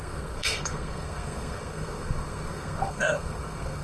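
A single sharp click, followed closely by a fainter second click, over a steady low hum.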